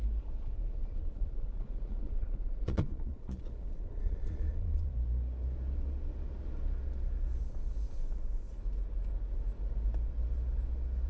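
Jeep Wrangler JK driving on a forest trail: a steady low rumble with a few sharp clicks about two and a half seconds in. The rumble drops off suddenly near the end.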